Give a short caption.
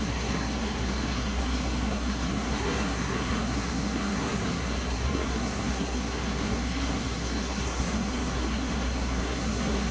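Kubota L3302 tractor's three-cylinder diesel engine running steadily under load, driving a rotary cutter through tall grass and weeds.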